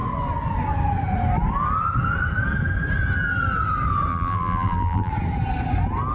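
Emergency vehicle siren wailing: its pitch slides slowly down, then sweeps quickly back up about a second in and again near the end. A steady low rumble runs beneath it.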